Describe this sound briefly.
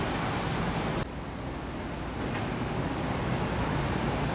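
MAN single-deck city bus engines running at a bus interchange, with a steady low engine hum.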